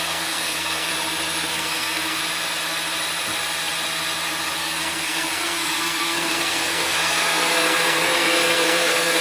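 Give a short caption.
Small countertop blender running steadily while it blends a pineapple smoothie, heard from outside through the caravan's wall and window.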